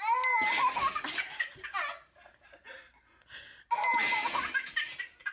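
Baby laughing in two loud bursts, about half a second in and again about four seconds in, with an adult laughing along.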